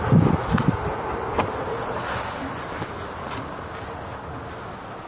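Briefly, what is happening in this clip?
Scattered knocks and rustles of a handheld camera being moved around a car's door frame and seats, over a faint steady hum.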